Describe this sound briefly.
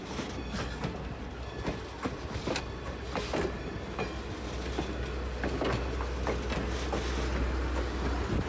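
A train rolling past, its wheels clicking and knocking irregularly over the rail joints above a steady low rumble.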